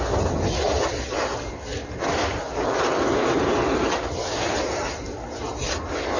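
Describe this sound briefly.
Loose powder falling and being rubbed by hand in a plastic tub: soft rustling swells.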